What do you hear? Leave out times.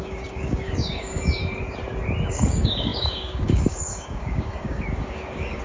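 Small songbirds chirping and calling in short bursts of high notes, over an uneven low rumble and a faint steady hum.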